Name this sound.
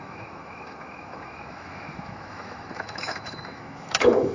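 car engine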